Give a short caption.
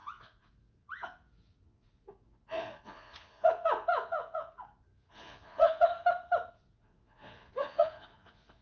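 A woman laughing in several separate bursts of quick, repeated pulses.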